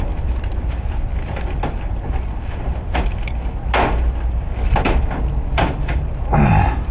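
Gloved hands working a chicken-wire mesh barrier into place over dry leaves: irregular rustling and scraping with sharp clicks of the wire, several louder clicks in the second half and one brief falling squeak.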